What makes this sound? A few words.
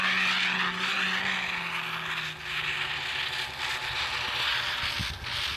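snowmobile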